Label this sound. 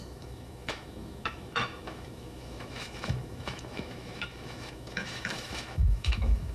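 clicks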